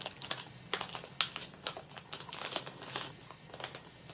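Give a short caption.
Thin clear plastic sleeve crinkling as a fountain pen is pulled out of it.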